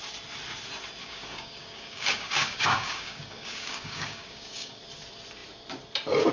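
Kitchen knife chopping leafy greens on a wooden cutting board: three quick chops about two and a half seconds in, then a softer pair near the end.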